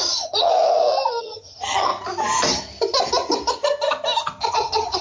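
Young child's belly laughter: a long high squeal of laughter that falls in pitch over the first second or so, then a run of quick rhythmic giggles, several a second.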